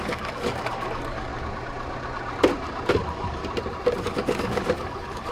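Electric onion-cutting machine running steadily as onions are cut, with a low motor hum and a couple of sharp knocks a little past the middle.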